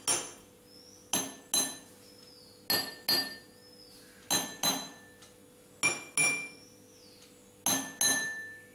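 A steel spoon tapping drinking glasses: six quick pairs of taps about a second and a half apart, each tap ringing briefly. Recorded on a smartphone with the Dolby On app's noise reduction and processing switched off.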